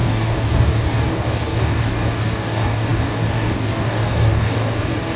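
Steady hum and rush of a Boeing 747 at taxi, its engines at low power, heard from inside the passenger cabin as the aircraft rolls slowly.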